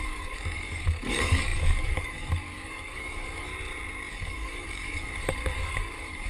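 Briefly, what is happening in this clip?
Dirt bike's single-cylinder engine revving up and down as it is ridden over rough ground, with knocks and rattles from the bike.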